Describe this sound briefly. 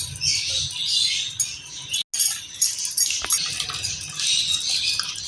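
Silicone spatula stirring fish pieces through white flour and a wet spice marinade in a glass bowl: soft, irregular wet squishing and scraping, with a few light clicks against the glass.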